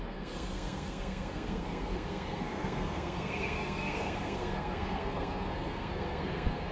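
Class 158 diesel multiple unit arriving into the platform and slowing to a stop, its diesel engines running with a steady low drone. A brief faint high squeal comes about halfway through, and a short knock near the end.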